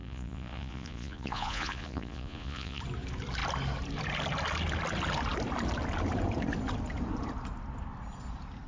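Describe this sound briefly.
Gloved hand swishing and stirring through gravel in shallow running water: splashing and sloshing, with scattered sharp clicks of pebbles knocking together.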